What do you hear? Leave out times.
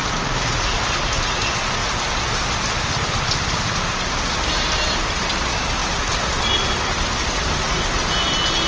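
Heavy rain pouring steadily onto a flooded street, with vehicle horns sounding a few times.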